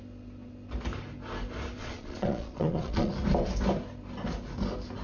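Serrated bread knife sawing back and forth through a baked Scotch pie's crisp pastry crust on a wooden chopping board, a rasping stroke about two to three times a second.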